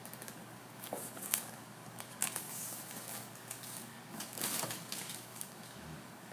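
Clear plastic shrink-wrap being peeled off a cardboard laptop box and crumpled by hand, crinkling and crackling in short, irregular spells, busiest about two and a half and four and a half seconds in.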